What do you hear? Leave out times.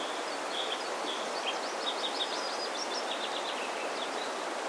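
Steady wind noise outdoors with small birds chirping over it, including a run of high, evenly spaced single notes.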